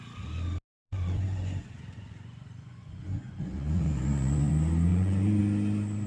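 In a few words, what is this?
truck engine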